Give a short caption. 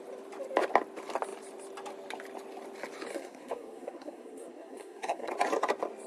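Cardboard being cut with a knife and handled.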